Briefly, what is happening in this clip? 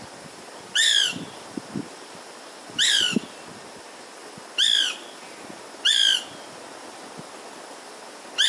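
A woodpecker, which the uploader asks might be the cardón (white-fronted) woodpecker, calling over and over.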